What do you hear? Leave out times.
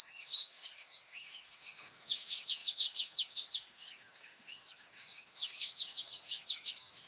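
A dense chorus of many small birds chirping continuously, with quick high chirps tumbling over one another.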